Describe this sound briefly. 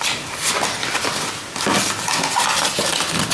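Handling of a cardboard Play-Doh box and plastic tubs on a table.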